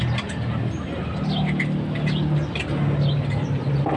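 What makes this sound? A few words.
water splashing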